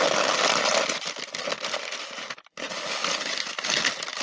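Gift wrapping crinkling and rustling as it is pulled open by hand, with a brief pause a little over halfway through.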